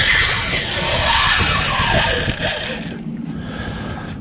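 Wind rumbling on an action camera's microphone during a fishing fight, with faint, indistinct voices in the first half.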